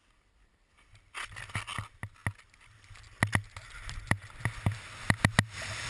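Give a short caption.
Skis sliding down steep snow.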